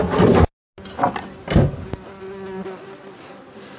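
Hornet buzzing close by: a steady hum that wavers slightly in pitch, clearest in the second half.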